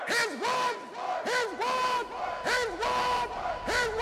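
Men's voices shouting in a chant: a quick string of short calls, each swooping up and then held on one note.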